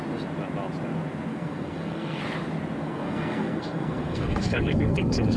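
Steady road and engine noise inside a moving car's cabin, growing louder about four seconds in.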